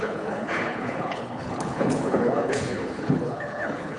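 Climbing-hall background: faint, distant voices with scattered sharp knocks and clicks.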